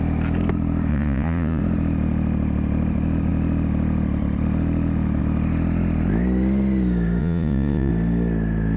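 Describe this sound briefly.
Sport motorcycle engine catching from the starter and running at idle.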